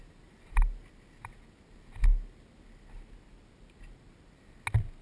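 A handful of separate sharp knocks and clicks from a rider shifting on a stopped mountain bike, picked up by a helmet-mounted camera. The loudest comes about two seconds in and another near the end.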